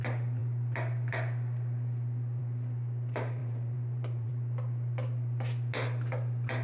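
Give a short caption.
Kitchen knife cutting strawberries on a plastic cutting board: irregular sharp taps and short scrapes of the blade on the board, in clusters with pauses between. A steady low hum runs underneath.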